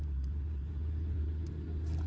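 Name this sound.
motor vehicle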